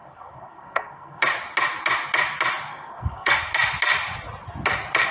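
A hammer tapping gently, metal on metal, on a CV joint's inner race to drive it down the splined axle half-shaft until the groove for the spring clip shows. About a dozen light taps come in short runs of three to five, with brief pauses between.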